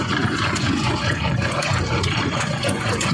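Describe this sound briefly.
Steady wash of wind and sea water around a small open boat, with a low outboard-motor rumble underneath and a few faint clicks.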